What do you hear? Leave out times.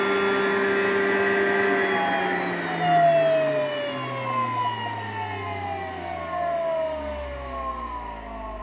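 Centrifugal juicer's motor running with a steady whine.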